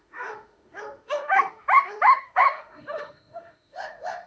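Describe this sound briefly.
Several dogs barking over one another in quick, repeated barks.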